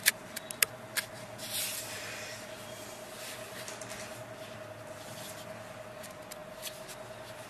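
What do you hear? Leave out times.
Room noise: a steady mid-pitched hum, with scattered clicks, knocks and scrapes.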